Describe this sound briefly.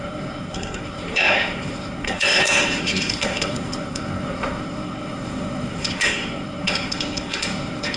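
Stainless steel bolts, washers and nuts clinking against a painted steel frame tube as they are fitted and the nuts are threaded on by hand.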